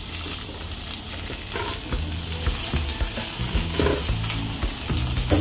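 Napa cabbage and green sawi leaves sizzling in hot oil in a wok, stirred and tossed with a metal spatula: a steady hiss with light scraping of the spatula against the pan.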